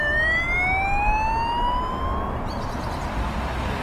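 Police car siren wailing: one long tone slides down in pitch, then rises again and cuts off a little under three seconds in. A steady rushing noise follows, over a low rumble.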